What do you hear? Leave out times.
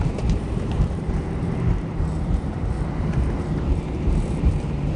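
Cabin noise of an Airbus A319-100 rolling along the runway after landing: a loud, steady rumble of engines and wheels.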